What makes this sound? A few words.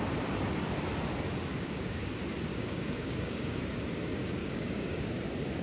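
ocean waves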